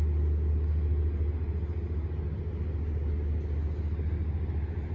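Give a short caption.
A boat's engine running steadily, a deep low rumble that swells and eases slightly.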